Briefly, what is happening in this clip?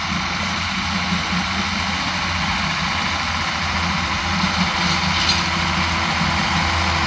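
Truck engine running steadily as the road-rail truck drives along the railway track, slowly growing louder as it comes closer.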